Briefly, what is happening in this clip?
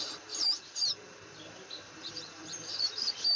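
Rat squeaking.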